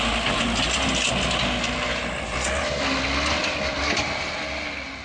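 Small dump truck's diesel engine running with a steady low rumble while the truck is stuck in soft mud at the road edge, with scattered crackles and clicks over it; the sound fades toward the end.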